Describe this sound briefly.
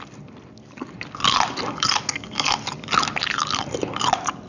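Close-miked mouth sounds of eating soy-sauce marinated raw crab.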